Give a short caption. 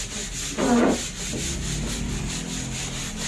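Sandpaper rubbed by hand in rapid back-and-forth strokes over a wooden tabletop, stripping off the old paint and clear coat. The strokes stop briefly a few times.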